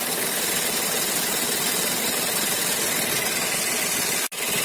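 Chevrolet Beat's three-cylinder turbo-diesel engine idling steadily, heard close up in the open engine bay; its turbocharger is seized and not spinning. The sound cuts out for an instant near the end.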